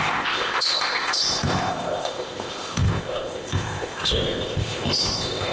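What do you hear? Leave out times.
Basketball bouncing on a hardwood gym floor during play, with voices of players and spectators calling out, echoing in the hall.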